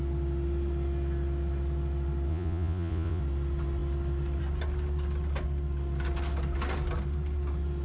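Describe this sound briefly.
Excavator running steadily.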